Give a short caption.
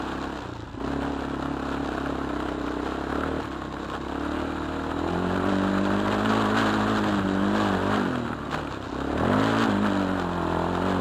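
Four-stroke single-cylinder ATV engine pulling along a dirt trail, its pitch rising and falling with throttle and gear changes, with brief let-offs.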